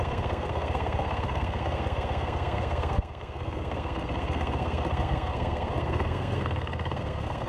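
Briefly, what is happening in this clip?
Dirt bike engine running close-up at low, varying revs while picking along a rough wooded trail.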